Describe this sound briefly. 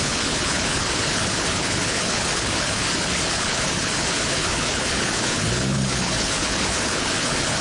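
Steady rushing hiss, with two brief low swells.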